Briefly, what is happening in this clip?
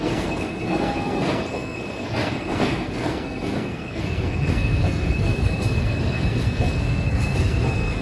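R160A New York City subway train pulling into a station: wheels rumbling on the rails.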